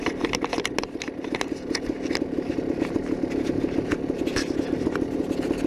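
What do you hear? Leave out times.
1997 Kawasaki KDX220's two-stroke single-cylinder engine revving up and down under way on a dirt trail, with many knocks and rattles from the bike.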